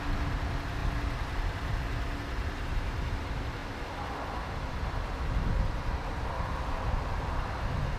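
A 2020 Jeep Grand Cherokee idling: a low, steady rumble.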